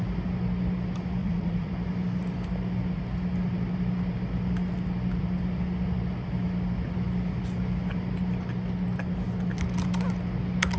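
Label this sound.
laptop keyboard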